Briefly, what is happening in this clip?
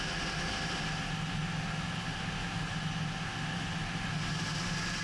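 CNC mill-turn lathe turning a 4140 steel bar with a Kennametal KCP25C CVD-coated carbide insert, at 500 SFM, 0.008 in per revolution and 0.100 in depth of cut. The spindle and cut make a steady machining noise, with a few held tones over a hiss.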